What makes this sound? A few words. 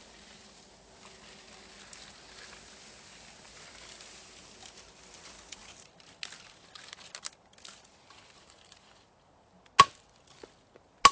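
hatchet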